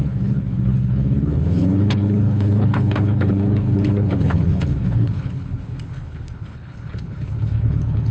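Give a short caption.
Subaru WRX's turbocharged flat-four engine heard from inside the cabin, revving up and down over and over while driving through snow, with scattered clicks and knocks.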